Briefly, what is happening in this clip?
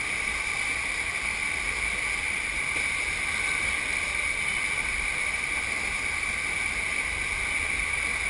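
Steady rush of water pouring over a FlowRider sheet-wave machine.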